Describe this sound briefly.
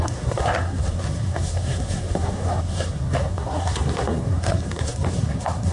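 Pages of a glossy magazine being flipped quickly one after another: irregular papery rustles and flaps, over a low steady hum.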